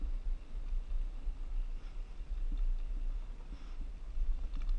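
Wind buffeting an action camera's microphone as a mountain bike rolls fast down a dirt trail, a heavy uneven rumble with the light rattle of the bike over the ground. A quick cluster of clicks near the end.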